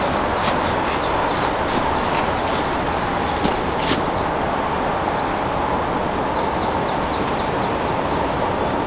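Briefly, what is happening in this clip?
Outdoor tropical forest ambience.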